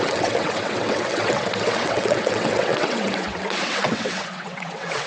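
Water rushing and splashing along the hull of a moving kayak, with a low steady hum joining about halfway through.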